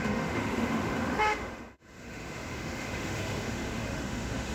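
City street traffic noise with a short car horn toot about one and a half seconds in. The sound drops out for a moment just after and comes back as steady traffic.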